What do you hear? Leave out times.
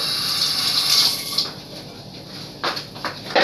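Stainless steel pots knocking and scraping against each other as cooked white rice is tipped and shaken out of one into a large stockpot.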